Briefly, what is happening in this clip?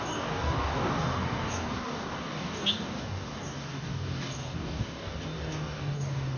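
Small birds chirping.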